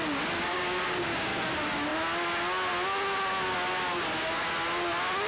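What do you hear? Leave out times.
Race car engine running hard at high revs, heard loud from inside the cockpit.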